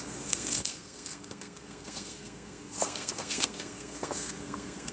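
Paper rustling in short bursts as a credit card is taken out of its folded paper carrier letter, over a faint steady hum.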